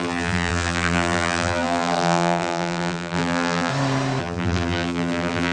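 Diesel rally car engine driving past at speed. Its revs fall and climb several times as it shifts gear and brakes for a corner.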